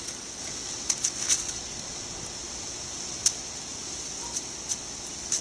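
Scattered sharp crackles and clicks, irregularly spaced, from a German Shepherd stepping and nosing about on ice-crusted snow and frozen grass as it works at a tennis ball, over a steady hiss.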